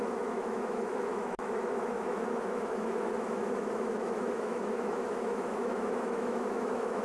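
Honeybees of an opened Langstroth hive buzzing: a dense, steady hum of the whole colony.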